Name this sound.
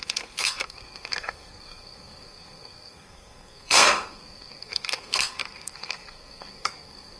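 air rifle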